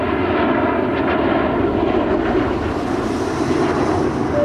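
Jet airliner in flight, its engines giving a steady, even noise, with a short steady beep near the end.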